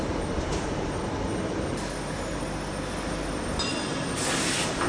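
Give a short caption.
Machine-shop noise from running machinery: a steady hum and hiss.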